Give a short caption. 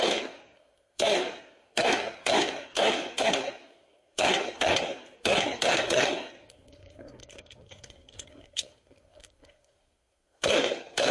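Semi-automatic pistol fired at close range in quick pairs.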